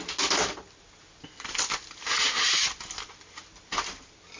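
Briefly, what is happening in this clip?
Small hard keyboard parts being handled by hand on a desk.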